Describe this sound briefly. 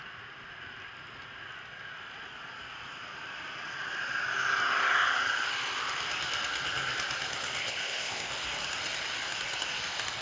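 Model railway train running, heard from a camera wagon riding the track: a steady whir of small wheels on the rails and the locomotive's motor.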